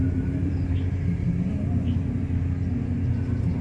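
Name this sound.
rumble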